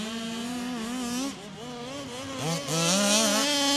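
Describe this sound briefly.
Small two-stroke petrol engines of 1/5-scale Baja-type RC cars (a 36cc and a 32cc) revving and blipping, the pitch rising and falling constantly with more than one engine heard at once.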